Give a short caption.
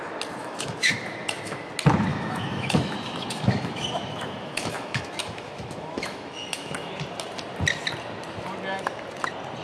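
Table tennis rallies: the celluloid ball clicking sharply off the rubber-faced bats and bouncing on the table, in quick irregular exchanges, over a steady murmur of hall noise.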